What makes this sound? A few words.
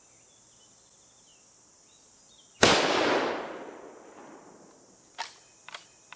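rifle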